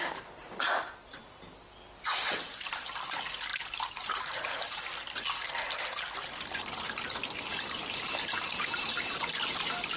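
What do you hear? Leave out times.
Liquid dripping and trickling with a few sharp knocks.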